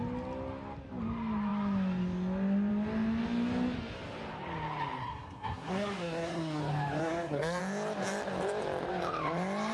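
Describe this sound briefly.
Fifth-generation Honda Civic hatchback's four-cylinder engine revving hard, its pitch rising and falling again and again, with tyres squealing and skidding as the car slides around the cones.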